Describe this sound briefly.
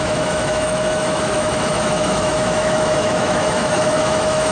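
Jet airliner engines running loud and steady: a broad rush with a fixed whine.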